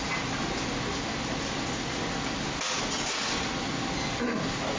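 Steady room noise, with two sharp knocks or clinks close together about halfway through and a softer thump near the end.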